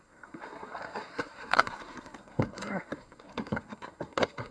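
A large hooked barbiancho catfish thrashing and splashing at the water's surface, then flopping against the wooden canoe as it is hauled aboard. The second half holds a run of sharp knocks.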